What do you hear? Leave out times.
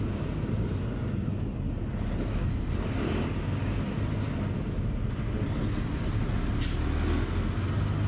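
Class 8 semi-trucks passing close by.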